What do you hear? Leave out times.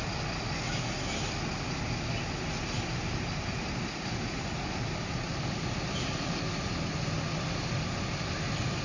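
Mercedes-Benz coach's diesel engine idling with a steady low rumble, broken by several short hisses from the air system.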